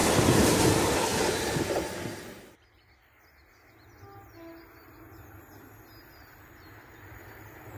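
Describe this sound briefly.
Freight train of bogie flat wagons loaded with rails passing close at speed, the wheels rumbling and clacking over the track.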